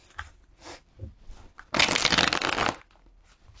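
A deck of tarot cards being shuffled by hand. There are a few light clicks of cards at first, then a dense rush of shuffling lasting about a second, starting about two seconds in, and then a few softer clicks.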